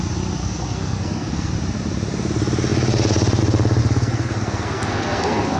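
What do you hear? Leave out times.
Low engine rumble of passing motor vehicles.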